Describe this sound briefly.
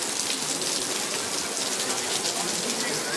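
Heavy rain pouring onto stone paving, a steady dense hiss of drops.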